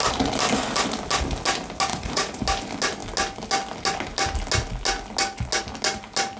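Rhythmic metallic tapping, about three taps a second, each with a short ring: a steel mesh strainer knocking against the rim of the steel pot as the mango mixture is strained through it.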